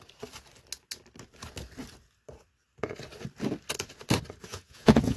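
Packaging being handled in a cardboard case: crinkling paper and plastic with scattered clicks and knocks, as blister-carded diecast cars are shifted about. It pauses for about a second midway, and the loudest knocks come near the end.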